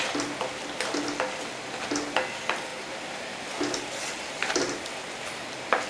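Wooden spatula stirring chicken and masala in a metal kadai, knocking and scraping against the pan in irregular clicks, a few a second at times.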